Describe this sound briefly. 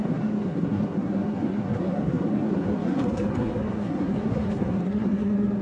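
Goggomobil's small air-cooled two-stroke twin engine running steadily as the car cruises along, heard loud from inside the tiny cabin.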